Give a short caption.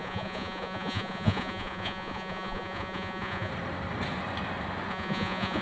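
Freight wagon rolling on yard track: wheels clicking over the rail joints.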